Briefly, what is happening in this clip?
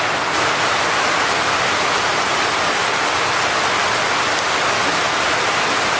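Steady rain from a thunderstorm, a constant even hiss of falling rain with no change in strength.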